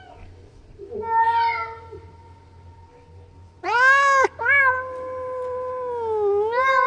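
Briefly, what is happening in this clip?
Female cat in heat yowling her mating call: about a dozen long calls, each bending up and down in pitch, with short pauses between them.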